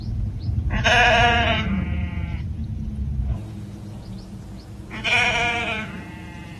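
Sheep bleating: two long calls, each about a second long with a wavering pitch, one about half a second in and another about five and a half seconds in.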